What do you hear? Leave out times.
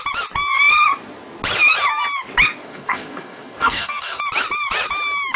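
Pug puppy squealing as it plays.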